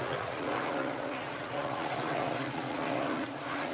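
Two Supermarine Spitfires flying past in formation overhead, their piston engines and propellers running steadily.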